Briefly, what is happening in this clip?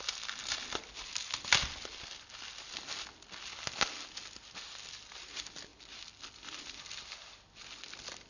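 Wrapping material crinkling and tearing.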